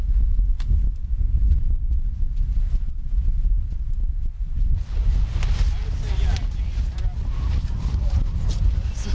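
Wind buffeting the microphone: a loud, steady low rumble throughout, with more rustling noise in the second half.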